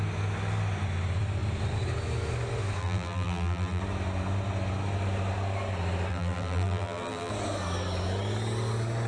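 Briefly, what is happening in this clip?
Toyota 60 Series Land Cruiser winch truck's engine revving hard under load as it climbs.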